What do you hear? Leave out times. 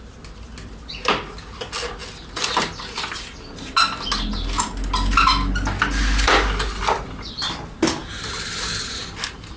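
Irregular clicks, taps and a few short scrapes of hand work on a drum vacuum cleaner's motor head: a screwdriver working the wire terminal block, and plastic housing parts being handled and pressed into place.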